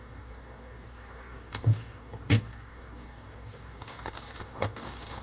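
Paper sheets and tape being handled and pressed flat on a tabletop: a few sharp taps around one and a half and two and a half seconds in, then crinkly paper rustling near the end.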